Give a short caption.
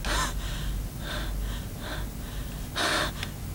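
A man breathing hard, with a series of separate audible gasps and breaths.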